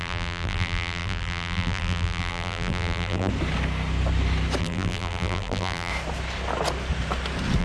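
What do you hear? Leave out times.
Wind rumbling on the microphone, with scattered light clicks and taps of a person climbing over clay barrel roof tiles.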